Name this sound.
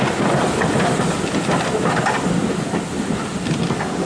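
steam train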